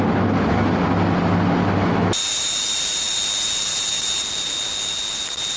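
Steady low background hum that cuts off abruptly about two seconds in, giving way to a steady high hiss with a thin high-pitched whine and a few faint clicks.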